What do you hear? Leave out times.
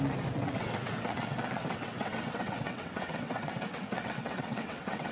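Diesel-hauled passenger express behind a GEU-20 diesel-electric locomotive running through at about 82 km/h. The locomotive's engine drone comes first.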